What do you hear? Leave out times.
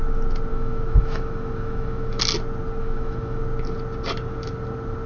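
Small scattered metal clicks and ticks as steel tweezers work a pin spring out of a lock cylinder's pin chamber and set it in a pin tray.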